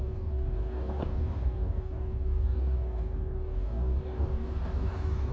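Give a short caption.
Ford Bronco Sport crawling up a steep, rutted dirt trail: its engine and drivetrain running under load, with a steady hum and wind rumbling on the body-mounted camera's microphone.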